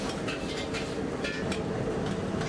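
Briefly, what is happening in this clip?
Busy wok kitchen: metal spatulas clanking and scraping against steel woks again and again, over a steady background of frying and kitchen noise.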